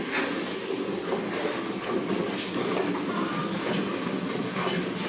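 Cow being milked by hand: milk squirting into a metal pail in a rhythmic run of strokes about once or twice a second, over a steady rushing noise.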